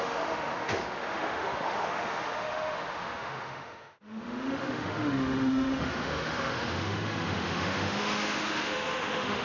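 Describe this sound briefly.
Ferrari 458 Italia V8 engines driving by in street traffic, several clips joined together.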